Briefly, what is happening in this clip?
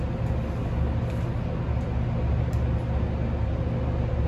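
Steady low machine hum with a constant tone.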